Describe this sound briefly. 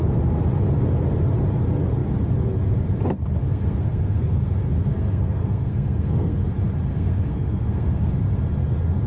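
Cabin noise of a Boeing 787-8 at takeoff power: a loud, steady rumble from its Rolls-Royce Trent 1000 engines and the rushing air as the jet rolls down the runway, lifts off and climbs.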